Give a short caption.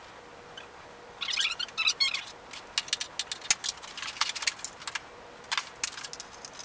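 Sped-up clatter of handling: many quick clicks and knocks of cables, plugs and hardware being moved.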